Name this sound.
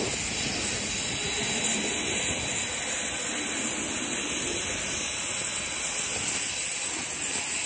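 jet engine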